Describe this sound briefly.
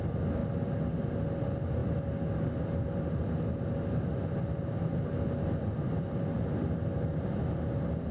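Airbus A319 passenger cabin during the climb after takeoff: the jet engines and airflow make a steady low rumble with a constant hum on top, unchanging throughout.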